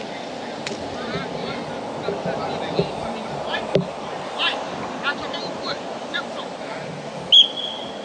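Distant voices carrying across a football practice field, with a sharp knock about four seconds in. Near the end a coach's whistle gives one short, steady blast.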